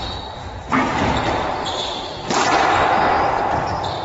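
Racquetball shots echoing in an enclosed court: a sharp pop of the ball about a second in, then a louder smack about two and a half seconds in that rings on through the hall.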